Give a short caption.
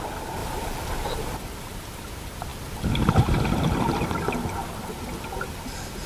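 Scuba diver breathing through a regulator underwater.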